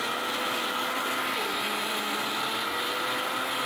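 Electric mixer grinder running steadily at high speed, grinding wet spices into a masala paste in its stainless-steel jar. The motor pitch wavers slightly as the load shifts.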